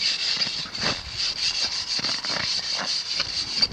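Hand snow saw from a Backcountry Access shovel cutting into hard-packed snow, with scratchy back-and-forth rasping strokes about two a second.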